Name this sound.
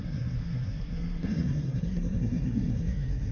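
truck engine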